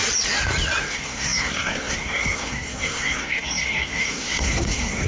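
A bird calling in a quick run of short wavering notes, about four or five a second, faint. Near the end there are a few dull knocks.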